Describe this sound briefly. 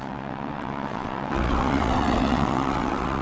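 Street traffic: a car drives past close by.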